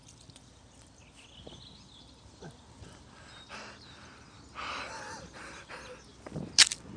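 A man's wordless breaths and a laugh over quiet outdoor ambience, with a sharp click near the end.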